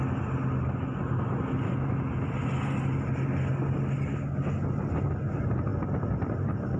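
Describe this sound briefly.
Steady engine hum and road rumble of a car moving through city traffic, heard from inside the car.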